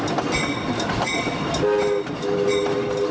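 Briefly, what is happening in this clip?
A train's multi-chime air horn sounds a chord of several notes, heard from aboard the moving train.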